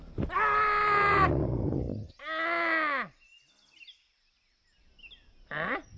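A man tumbles onto a dirt forest path with a couple of knocks and cries out twice, one held yell and then a rising-and-falling groan. Birds chirp faintly in the quiet that follows, a short sharp rising cry comes about five and a half seconds in, and a low rumble starts near the end.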